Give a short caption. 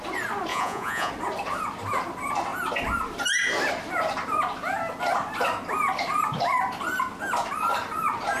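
A litter of hungry newborn puppies whimpering and squeaking, many short rising-and-falling cries overlapping without a break.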